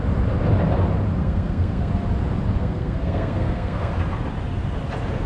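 Steady city street ambience: a continuous low rumble of traffic.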